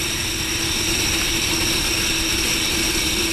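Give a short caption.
Crickets and other night insects chirring steadily in several high, even tones.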